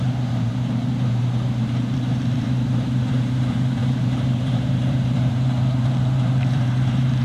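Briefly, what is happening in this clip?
New Holland TX36 combine harvester's diesel engine running steadily under load while cutting wheat.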